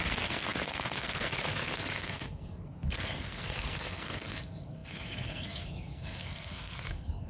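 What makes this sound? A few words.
RC ornithopter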